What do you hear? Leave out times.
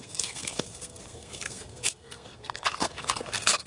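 A corgi chewing and crunching its food, with many quick, irregular crunches and bites.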